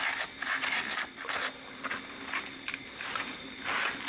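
Wet rubber-gloved hands handling and turning a cast-iron pipe vise fresh out of an electrolysis bath: irregular rubbing and scraping of glove on wet metal, bunched in the first second and a half and again near the end, over a faint steady hum.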